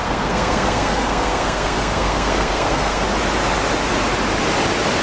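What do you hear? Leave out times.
Water pouring through a river weir's sluice gates: a steady, even rush of white water.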